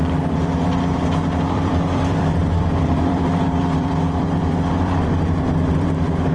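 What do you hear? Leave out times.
Mini stock race car's engine heard from inside the cockpit, running steadily.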